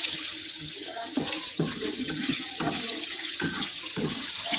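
Diced tofu frying in hot oil in a wok, sizzling steadily, with a spatula scraping and knocking against the pan at irregular moments as the cubes are stirred while they crisp.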